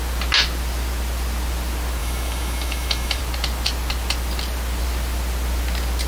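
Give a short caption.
Small metal clicks of driver pins being taken out of the bible of an Assa Twin Exclusive lock.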